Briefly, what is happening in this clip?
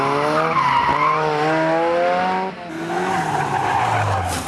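Ford Sierra RS Cosworth's turbocharged 2.0-litre four-cylinder engine at racing speed, heard mostly from inside the car, its pitch climbing and dropping again and again through hard acceleration and gear changes. Tyre squeal joins in as the car slides through corners.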